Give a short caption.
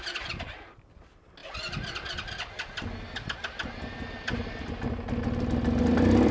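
A 125cc Honda-clone pit bike's horizontal single-cylinder engine being cranked while flooded from standing nose-up on the stand.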